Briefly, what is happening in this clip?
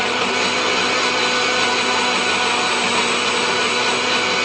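Kenwood countertop blender with a glass jug running steadily, chopping spinach, walnuts and oil into pesto.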